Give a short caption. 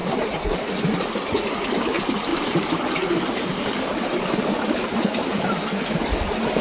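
Steady rushing of flowing water, a small stream or channel running close by.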